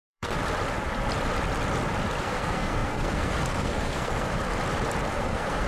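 Wind buffeting the microphone over a steady rushing of water, starting abruptly about half a second in.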